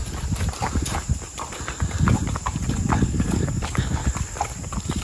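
Hooves of two horses clip-clopping on an asphalt road at a walk, in an uneven run of clicks several times a second.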